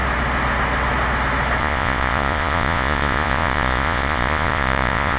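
Heavy crane truck's engine running steadily with a low, even hum.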